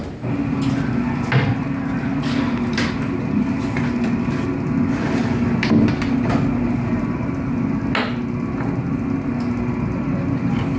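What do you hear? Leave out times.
Portable edge banding machine running with a steady hum as a panel is pushed along it to apply edge tape. About five sharp knocks come through the hum.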